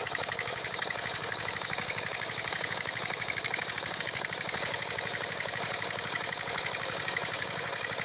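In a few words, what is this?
diesel engine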